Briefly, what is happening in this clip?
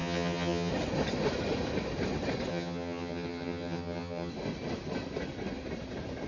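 Freight train cars, tank cars and covered hoppers, rolling past close by.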